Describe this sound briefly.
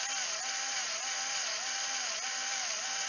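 Small electric motor in a LEGO Technic model driving the pneumatic pump through plastic gears: a steady whine with a regular pulsing.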